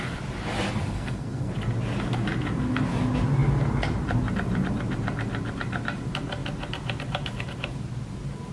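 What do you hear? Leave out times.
Typing on a RedScarf 68 mechanical keyboard whose Cherry MX Blue switches have J-clip spacers that remove the click, leaving a tactile bump. A few scattered keypresses come first.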